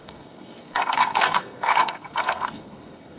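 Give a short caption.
Rhinestone bead bracelet with metal end caps and a steel clasp set down on a table.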